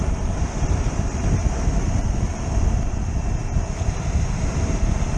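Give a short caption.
A motorcycle riding at speed: wind buffets the microphone with a heavy rumble, and the engine runs steadily underneath.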